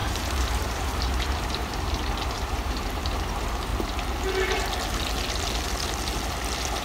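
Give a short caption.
Besan-battered fish deep-frying in hot ghee in a karahi.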